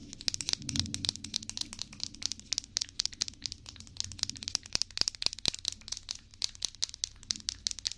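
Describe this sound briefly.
Fluffy makeup brush worked against the microphone.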